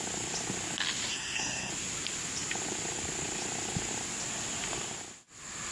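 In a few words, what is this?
insects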